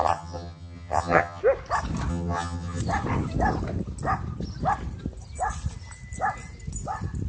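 Dogs barking and yelping repeatedly while they wrestle, about two short barks a second, over a low rumble.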